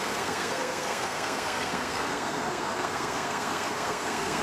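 Large-format UV flatbed printer running, making a steady, even machine noise as its print carriage with the UV curing lamp passes over the bed.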